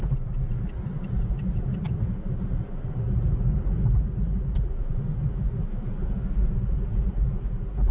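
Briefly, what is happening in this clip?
Steady low rumble of a car cruising at speed on a smooth expressway, tyre and engine noise heard from inside the cabin, with a couple of faint clicks.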